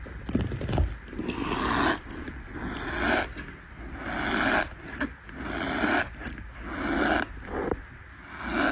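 A hand pressing and squeezing into a packed tray of soft white powder, crunching and squeaking with each press, about one press a second. A single sharp tap comes about seven and a half seconds in.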